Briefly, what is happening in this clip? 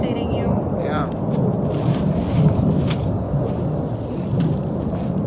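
Wind rumbling on the microphone, with plastic bags rustling and a few sharp crinkles as they are handled.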